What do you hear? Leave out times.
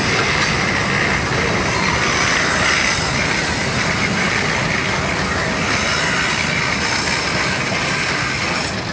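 Small 36 hp NS2F narrow-gauge diesel locomotive, built 1957 by LKM Babelsberg, running steadily as it moves a field-railway train, with the wagons' wheels running on the track.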